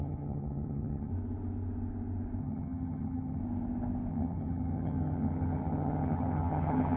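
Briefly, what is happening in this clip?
Semi-trucks coming down a steep mountain grade on their diesel engine brakes: a low, pulsing engine-brake rumble that grows steadily louder as a truck approaches.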